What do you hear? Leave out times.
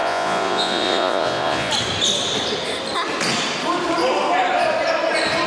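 Sounds of an indoor basketball game in an echoing sports hall: players and people courtside calling out, and the ball bouncing on the court.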